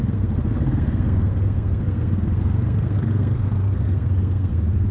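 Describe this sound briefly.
Yamaha Grizzly 700 ATV's single-cylinder four-stroke engine running steadily at low speed, heard close from the rider's seat.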